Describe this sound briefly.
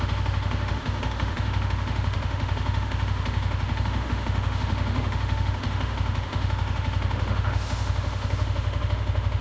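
Yamaha Sniper 150 MX's single-cylinder four-stroke engine idling steadily, heard close to the engine, with a clattering tick in its running. This is the 'lagatok' (clack) that others say it has, which the owner holds to be the bike's normal sound.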